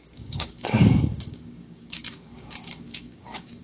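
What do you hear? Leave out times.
Plastic Beyblade parts, the Infinite Achilles layer and its Infinite Sword attachment, handled and fitted together: scattered small plastic clicks and scrapes, with three longer, louder rubbing sounds spread through.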